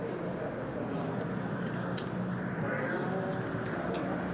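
Computer keyboard being typed on: a run of irregular key clicks over a steady low background noise.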